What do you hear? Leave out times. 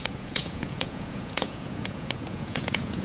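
A live fire crackling.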